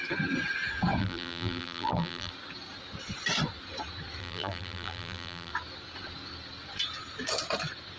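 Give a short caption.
Scattered light clicks and small metallic clinks from handling a soldering iron, copper wire and components on a circuit board.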